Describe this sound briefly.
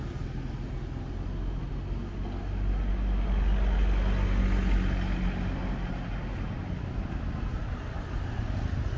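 Motor vehicles running and passing close by in street traffic.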